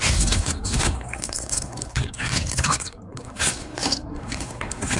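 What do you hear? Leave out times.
Hands squeezing, stretching and folding clear slime coloured pearly pink.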